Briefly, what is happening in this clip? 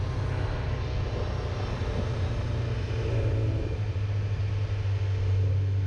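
Honda CBR600F4's inline-four engine running under way, with wind rush: it holds a steady pitch.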